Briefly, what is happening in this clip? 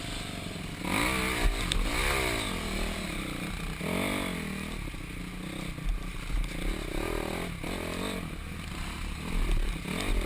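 Dirt bike engine running on a rutted trail ride, revs rising and falling as the rider works the throttle between bumps and turns.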